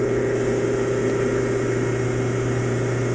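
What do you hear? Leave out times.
Steady electrical hum of the running power equipment for a Spectra-Physics 168 argon ion laser (its 3-phase supply from a rotary phase converter and the laser power supply).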